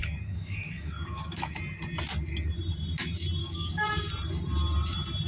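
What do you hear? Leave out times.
Scattered light clicks and taps of a needle and a metal tool against the casing of a swollen phone battery as it is punctured and pressed.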